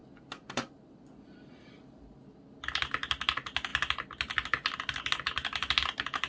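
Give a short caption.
Continuous fast typing on a custom mechanical keyboard with Krytox-lubed Everglide Red V2 linear switches and Everglide V2 stabilizers in a polycarbonate case.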